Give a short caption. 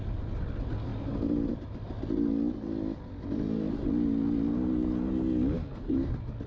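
KTM dirt bike engine heard from on board, revving up and down over and over as the rider works the throttle. Its pitch rises and falls through the gears.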